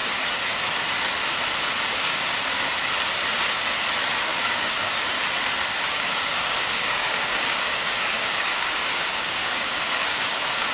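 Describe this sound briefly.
HO scale model freight train rolling past on its track: a steady rushing hiss from the cars' wheels on the rails, with faint rapid ticking.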